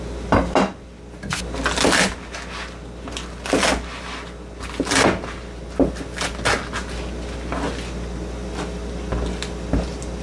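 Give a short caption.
Kitchen knife chopping garlic on a plastic cutting board.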